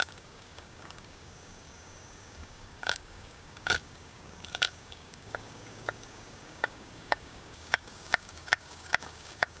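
Kitchen knife chopping garlic, then a shallot, on a round wooden log-slice board. There are a few scattered knocks at first. From about five and a half seconds in they turn into a steady run of chops, roughly two a second, that grows louder near the end.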